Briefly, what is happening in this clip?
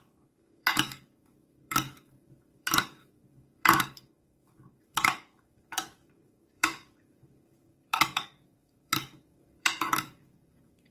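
Two metal spoons tossing diced cauliflower, potato and pepper in a glass baking dish, clinking against the glass.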